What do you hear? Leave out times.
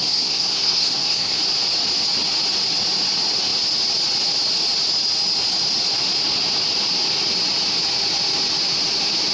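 Vertical band sawmill running and sawing a mahogany log: a loud, steady, high-pitched hiss and whine from the blade and machine.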